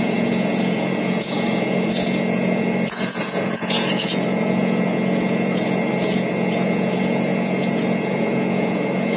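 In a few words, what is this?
spoon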